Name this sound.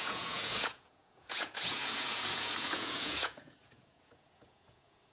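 power drill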